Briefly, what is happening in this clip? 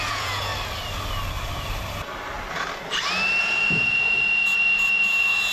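Cordless compact cut-off tool with a small abrasive wheel cutting rusted truck steel.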